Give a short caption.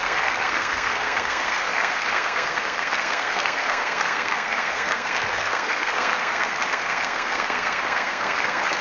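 Concert audience applauding, breaking out suddenly from silence at the close of the piece and continuing steadily.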